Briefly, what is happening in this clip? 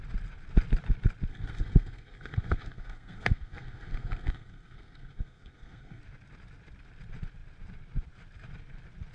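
A Giant mountain bike ridden fast down a rough dirt and rock trail: tyres rumbling over the ground, with frequent sharp knocks and rattles as it hits bumps, coming in rough clusters. Wind rushes on the microphone.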